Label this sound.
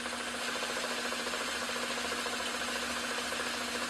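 metal lathe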